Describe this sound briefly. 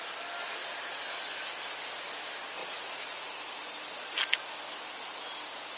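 Insects trilling steadily in a high, continuous chorus.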